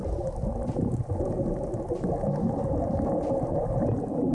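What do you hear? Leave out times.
Underwater sound picked up by a submerged camera: a muffled, low rumble and swirl of moving water, with scattered faint clicks.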